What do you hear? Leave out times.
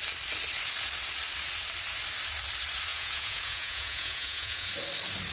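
Raw chicken pieces sizzling in hot oil and onion masala in a kadhai, a steady frying hiss. The chicken has just gone into the pan.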